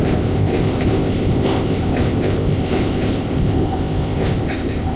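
Container freight train's flat wagons rolling past over a level crossing: a steady rumble with irregular clacks of the wheels over the rail joints and a faint steady tone underneath.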